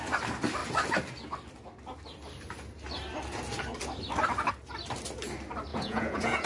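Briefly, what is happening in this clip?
A flock of mixed-breed native chickens clucking and calling.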